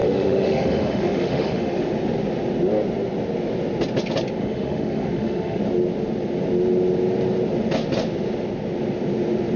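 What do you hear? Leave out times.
Straight-piped BMW F80 M3's twin-turbo inline-six running at steady cruise with a loud, even exhaust drone.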